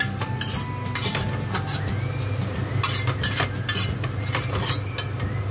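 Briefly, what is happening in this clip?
Metal ladle scraping and knocking around the inside of a wok in a series of short strokes, over a steady low hum.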